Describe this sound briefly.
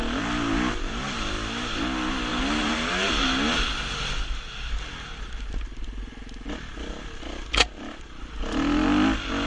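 Husqvarna enduro motorcycle engine revving hard and easing off again and again as the bike is ridden over a dirt trail.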